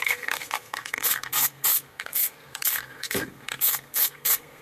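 An aerosol can of Plasti Dip rubber coating sprayed in short, quick spurts of hiss, about three a second, with a dull knock a little past the middle.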